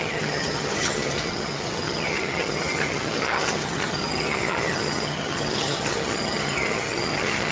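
Insects droning steadily on one high tone, with short falling calls recurring every couple of seconds over it.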